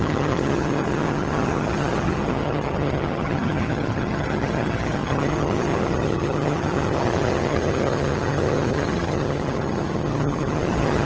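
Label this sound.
paramotor engine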